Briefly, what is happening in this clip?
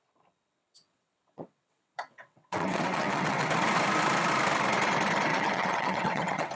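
Brother four-thread overlocker (serger) stitching a seam in stretch jersey fabric.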